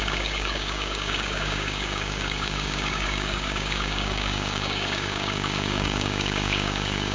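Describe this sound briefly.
A motor running steadily.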